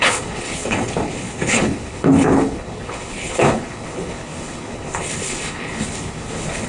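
Wrapped packs and trays being pushed and shifted inside a horizontal steam autoclave's chamber: rubbing and a few knocks. The loudest are a pair of knocks about two and a half seconds in and a sharp knock about a second later.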